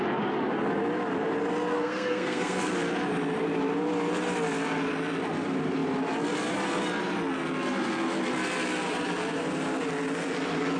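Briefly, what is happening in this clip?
410 sprint cars' methanol-burning V8 engines racing on a dirt oval, their engine notes rising and falling together as they go through the turns and down the straights.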